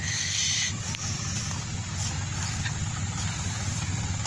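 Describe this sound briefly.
Isuzu lorry's diesel engine running with a steady low rumble as the loaded truck drives slowly along a rough dirt track.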